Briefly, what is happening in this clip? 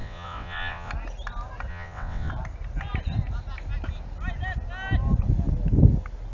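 Spectators talking indistinctly close to the microphone.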